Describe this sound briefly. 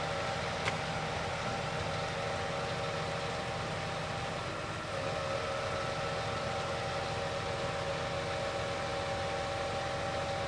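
Scania P 400 crane truck running while parked: a steady engine hum with high whining tones on top.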